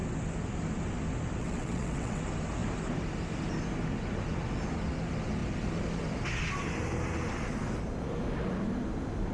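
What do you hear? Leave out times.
Laser cutting machine running while it cuts aluminium sheet: a steady mechanical hum under a broad hiss.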